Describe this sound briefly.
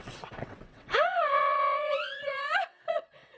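Puppy in a wire crate whining and crying.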